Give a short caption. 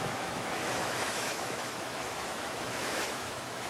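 Motorboat under way through open-sea chop: a steady engine drone beneath heavy wind buffeting the microphone.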